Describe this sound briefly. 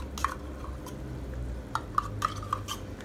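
Wooden spoon stirring a thick cream béchamel sauce in a metal frying pan.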